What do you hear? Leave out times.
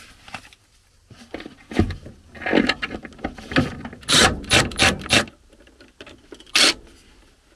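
Irregular clicks, knocks and scraping of tools and parts being handled inside a sheet-metal furnace cabinet.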